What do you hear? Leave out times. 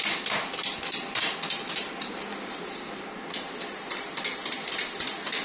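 Beater whisking yogurt and gram flour batter in a bowl: rapid, irregular clicking against the sides of the bowl.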